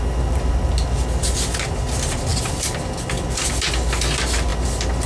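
A folded paper instruction leaflet being handled and unfolded: short, crisp paper crackles and rustles, sparse at first and more frequent toward the end, over a steady low hum.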